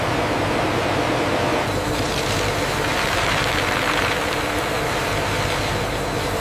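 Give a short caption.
Feed pellet machinery running with a steady hum, under the hiss of pellets pouring onto a steel conveyor trough.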